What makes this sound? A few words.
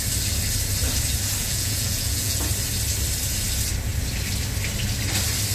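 water tap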